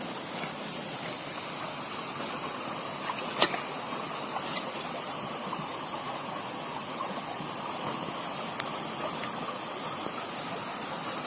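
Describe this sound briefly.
Shallow forest stream trickling steadily over rocks, under a constant high hiss, with a few short sharp knocks and splashes as sandals are handled in the water.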